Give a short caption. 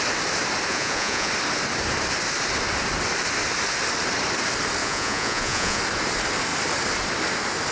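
Steady rush of wind and water on the deck of a moving boat, with wind buffeting the microphone.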